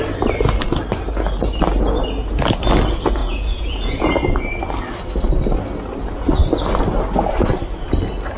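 Footsteps through leafy undergrowth, a scatter of short rustles and clicks, while birds sing, with a rapid high trill in the middle of the stretch.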